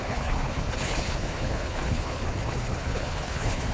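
Steady low rumble of street traffic noise, picked up by a phone's built-in microphone.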